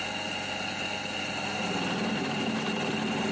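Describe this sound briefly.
Myford Super 7 lathe running under power from its freshly rebuilt and rewired electric motor, with a steady mechanical hum and a thin high whine. This is its first spin-up test after the motor was refitted.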